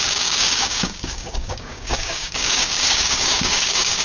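Thin plastic wrapping crinkling in uneven surges as the monitor stand inside it is handled, with a short knock about three and a half seconds in.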